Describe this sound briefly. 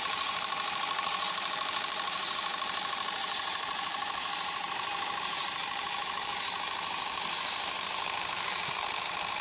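Model live-steam water pump running.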